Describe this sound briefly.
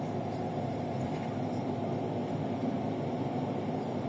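ALSA bus in motion: steady diesel engine and road noise.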